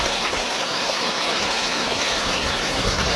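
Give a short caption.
Shallow river rushing over rocks in a riffle, a steady rushing hiss.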